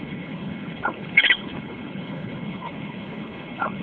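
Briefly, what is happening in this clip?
Birds calling.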